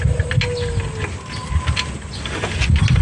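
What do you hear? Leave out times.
Scattered light metal clicks and low knocks from hand-tool work on a Hino Dutro diesel engine's injection pump mounting.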